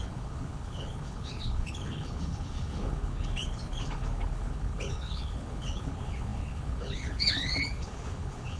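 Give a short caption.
Small songbirds chirping: many short, high chirps and quick sliding calls scattered throughout, busiest between about a quarter and half way through.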